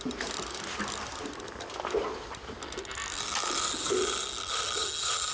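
A small Shimano spinning reel working under the load of a hooked snapper: fine clicking early on, then a steadier buzz from a little past halfway, as the drag gives line.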